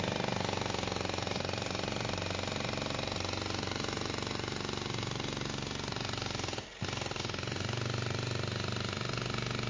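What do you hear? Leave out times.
Pro Tools 1600 W, 50 mm electric demolition hammer running continuously, its chisel hammering into a concrete floor.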